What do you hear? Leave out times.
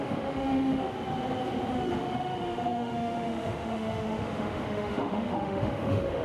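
JR West 201 series electric train pulling out, its motors giving a rising whine as it accelerates, with wheels clacking over rail joints.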